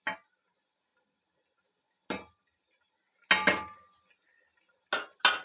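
Cooking spoon knocking against a steel cooking pot as rice is stirred in its water: six sharp metallic clanks, two of them in quick pairs, one ringing briefly.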